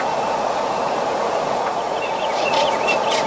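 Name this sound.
turkey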